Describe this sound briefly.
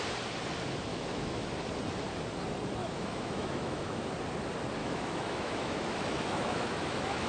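Heavy ocean surf breaking and foaming around people wading in the shallows.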